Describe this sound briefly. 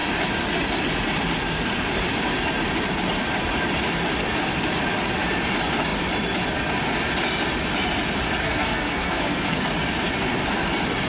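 Covered hopper freight cars rolling past close by: steady noise of steel wheels on the rails with a clatter of wheels over the rail joints.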